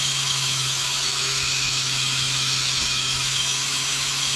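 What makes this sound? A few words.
angle grinder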